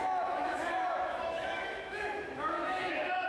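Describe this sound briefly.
Indistinct overlapping voices of spectators calling out and chattering, echoing in a large gym hall.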